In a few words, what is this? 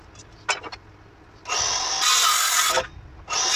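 power drill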